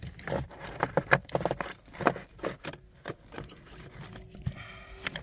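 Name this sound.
plastic handling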